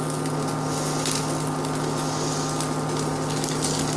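Byrek frying gently in a nonstick pan, a faint steady sizzle over the constant electric hum of the induction cooktop, with a couple of light taps of the spatula.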